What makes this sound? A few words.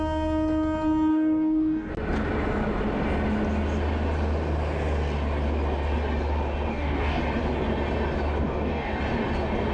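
train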